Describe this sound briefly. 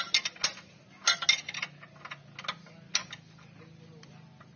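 Metal wrench clicking on the nut of a Mitsubishi L300's new lower ball joint as it is tightened: sharp, irregular clicks in quick groups.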